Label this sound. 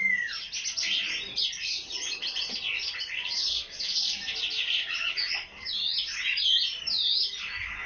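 swallow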